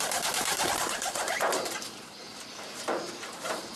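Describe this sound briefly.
Domestic pigeons cooing over and over, low coos that rise and fall.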